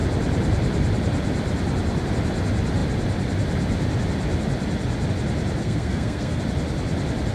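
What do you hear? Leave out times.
Ocean surf washing steadily against a rocky shore, an even low rush with no breaks.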